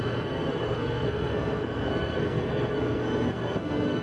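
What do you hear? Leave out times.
Machinery of a DeLaval rotary milking carousel running: a steady mechanical drone with a few held humming tones over it, unchanging throughout.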